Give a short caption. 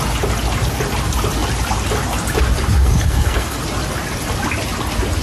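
Floodwater trickling and running steadily.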